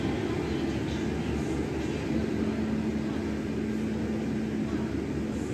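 Express train hauled by a WAP-5 electric locomotive rolling past along the platform, a steady low rumble of locomotive and coaches on the track. A steady hum joins in about two seconds in and fades out near five seconds.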